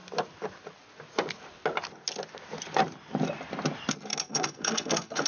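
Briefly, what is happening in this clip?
Tire-bonnet ratchet strap and its metal hooks being worked on a trailer's X-Track rail: scattered metal clicks and clanks.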